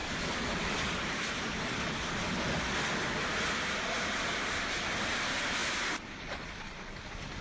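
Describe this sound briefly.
A multi-storey building collapsing: a continuous loud noise of falling masonry and rubble.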